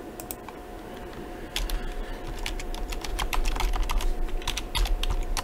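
Typing on a computer keyboard: irregular keystroke clicks, sparse at first and coming faster from about one and a half seconds in.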